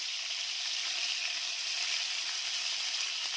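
Chicken kofta balls sizzling steadily as they fry in hot oil in a pan, browning.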